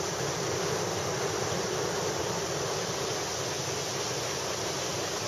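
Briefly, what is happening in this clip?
Whitewater rapid pouring over a rock ledge: a loud, steady rushing of falling and churning river water, heard close.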